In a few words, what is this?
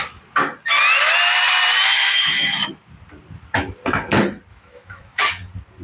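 cordless drill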